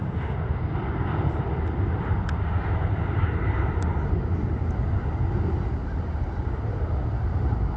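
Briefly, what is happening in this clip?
Twin turbofan engines of a Breeze Airways Embraer E-Jet running at high power as it rolls along the runway: a loud, steady jet rumble and roar.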